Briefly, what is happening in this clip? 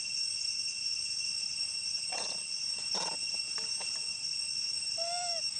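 Steady, high-pitched insect chorus droning through the whole stretch as several unbroken tones.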